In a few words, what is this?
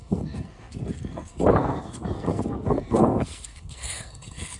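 wind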